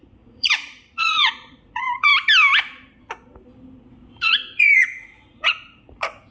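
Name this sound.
parakeet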